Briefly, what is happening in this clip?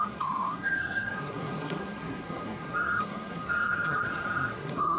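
A person whistling a slow tune in about seven long, clean notes.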